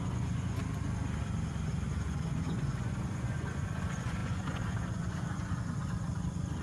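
Steady high chirring of night insects over a continuous low hum, with no engine running.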